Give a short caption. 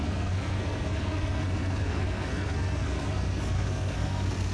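Diesel farm tractor engines running steadily with a deep, even hum.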